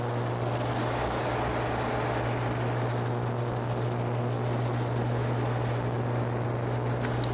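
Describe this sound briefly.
An ATR 42-300's Pratt & Whitney PW120 turboprops heard from inside the cabin as power comes up for the takeoff roll. A mix of engine tones sits under a high whine that slowly rises in pitch.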